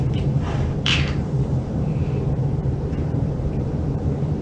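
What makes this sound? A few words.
airbrush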